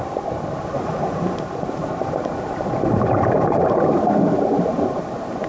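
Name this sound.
scuba bubbles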